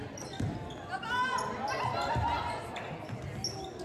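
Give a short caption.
A basketball dribbled on a hardwood gym floor: several separate low bounces, with players and spectators shouting around it.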